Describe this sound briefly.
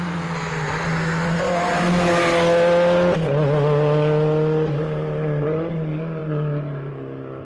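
Rally car driving hard past on a tarmac stage.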